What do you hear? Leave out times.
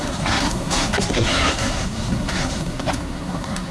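A trail runner's footsteps scuffing over rock and snow, with rustling and knocks of handling on the handheld action camera's microphone. Irregular knocks throughout.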